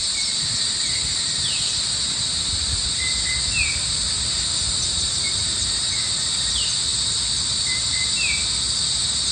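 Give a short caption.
Steady, high-pitched drone of an insect chorus at dawn.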